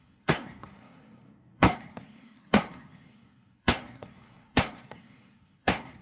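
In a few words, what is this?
rifle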